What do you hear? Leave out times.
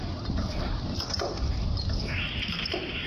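Teabag filling and packing machine running.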